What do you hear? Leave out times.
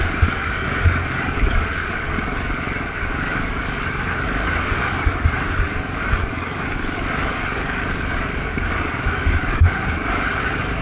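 Off-road motorcycle engine running steadily while riding a rough dirt trail, with wind rushing over the microphone. Scattered sharp knocks come from the bike hitting rocks and bumps.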